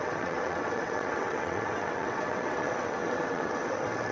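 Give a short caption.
Etirama SPS4 flexographic label press running steadily at production speed, about 150 metres a minute: a continuous mechanical whir and hum with a few steady high-pitched tones.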